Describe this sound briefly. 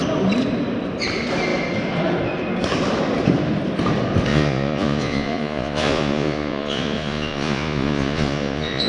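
Badminton rackets smacking shuttlecocks during rallies, sharp hits at uneven intervals from the near court and others around it, with short squeaks of shoes on the court floor. A steady hubbub of voices carries through the large hall.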